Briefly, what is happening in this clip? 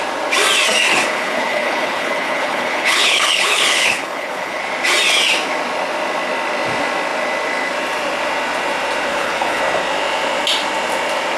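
Servo motors of a 3D-printed InMoov robotic hand running in five short bursts as its fingers move, over a steady mechanical hum, with a few light clicks.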